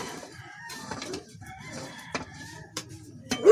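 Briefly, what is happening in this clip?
A metal ladle scooping thick rice porridge out of a rice cooker pot, with a few light clinks.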